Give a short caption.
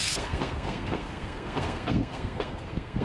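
Steam-hauled heritage passenger train heard from its carriages: carriage wheels clattering and rumbling on the rails.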